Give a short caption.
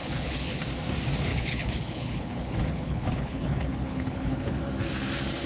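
A car driving slowly on a wet road, heard from inside the cabin: a steady low rumble of engine and tyres.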